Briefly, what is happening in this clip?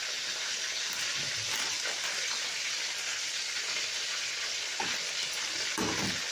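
Chicken pieces frying in shallow oil in a pan: a steady sizzle.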